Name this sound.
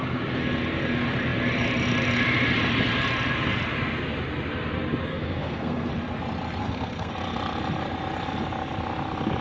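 traffic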